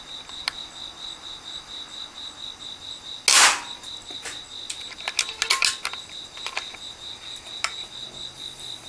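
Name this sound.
air rifle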